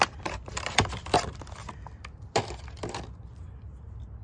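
Stiff clear plastic blister packaging crackling and snapping as a hitch receiver lock pin is pried out of it: a quick run of sharp cracks and clicks for about three seconds, then it goes quieter.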